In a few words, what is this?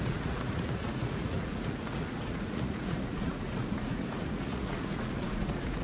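applause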